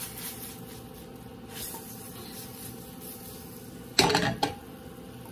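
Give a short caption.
Broccolini and white wine sizzling softly in a stainless sauté pan as it is tossed over a gas burner.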